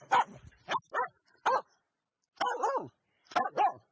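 Finnish Spitz giving four short, sharp yipping barks, then two longer whining yelps that bend up and down in pitch: the excited, eager noises of a happy hunting dog.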